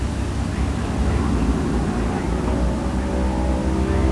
Jacksons Ln, Scarborough, UK - Gold Cup 2020 ...
Gold Cup 2020 ... Twins practice ... dpas bag MixPre3 ...
11 September 2020